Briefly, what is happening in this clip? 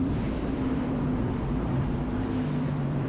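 Sea-Doo RXP 300 personal watercraft's supercharged engine running hard at high throttle in sport mode.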